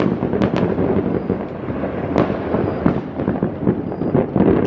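Many fireworks going off across a city at once: a continuous din of distant bursts with frequent sharp bangs and cracks, the loudest about two and a half and three seconds in.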